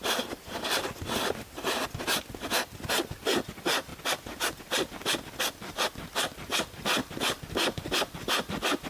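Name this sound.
rubbing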